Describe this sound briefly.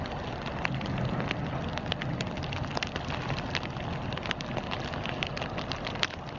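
Wind buffeting the microphone in a low, uneven rumble, with rain drops ticking sharply and irregularly on something close by.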